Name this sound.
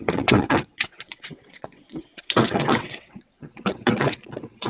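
toy car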